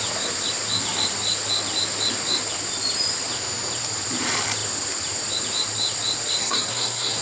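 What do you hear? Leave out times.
Insects buzzing steadily at a high pitch over the rush of river water.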